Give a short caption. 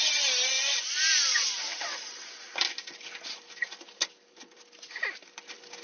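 Harbor Freight angle grinder cutting into the thin steel of a truck's gas tank strap mount, its whine dipping and rising as it loads.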